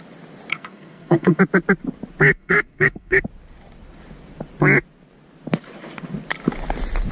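Mallard-style duck quacking: a quick run of short quacks, then four longer quacks about a third of a second apart, and one more long quack about two seconds later.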